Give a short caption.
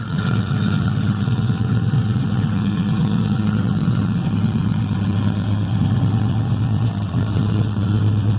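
Porsche 934 turbo's air-cooled flat-six idling steadily, heard from behind at the exhaust pipes, with a few brief small dips in level.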